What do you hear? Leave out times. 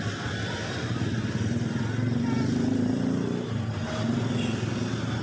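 A motor vehicle's engine running steadily nearby, a low drone that swells and eases a little without stopping.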